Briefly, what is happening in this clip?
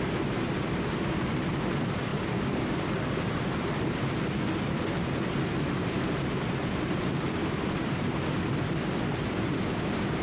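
Steady high-pitched chorus of insects droning without a break.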